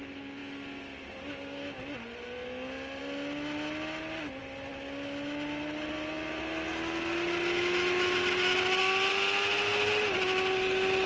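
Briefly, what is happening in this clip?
Sport motorcycle engine under hard track riding. Its note climbs under throttle and drops sharply at each upshift, with a few quick dips where it is shifted down.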